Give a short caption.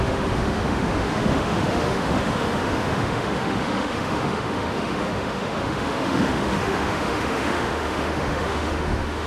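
Sea surf churning and washing against the rocky cliff base below, a steady rushing of waves.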